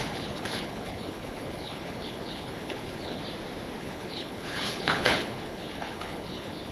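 Hands rustling and handling crumpled paper scenery on a model railway layout, with a couple of short, louder rustles about four and a half seconds in, over a steady background hiss.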